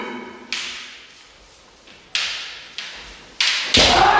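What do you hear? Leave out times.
Bamboo shinai clacking together in kendo sparring: about seven sharp cracks, each ringing off into the room.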